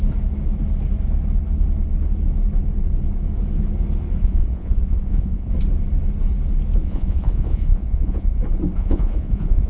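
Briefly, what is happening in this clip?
2021 GMC Sierra X31 pickup truck driving through deep sand: a steady low engine and drivetrain rumble, with a few faint clicks.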